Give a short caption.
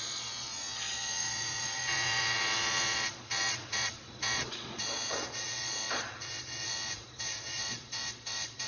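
Hand-built two-coil tattoo machine buzzing steadily, its armature bar hammering against the contact screw.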